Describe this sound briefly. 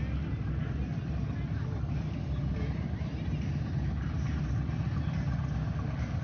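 Motorcycle engines running and riding slowly along a crowded street, a steady low rumble, with people's voices chattering around it.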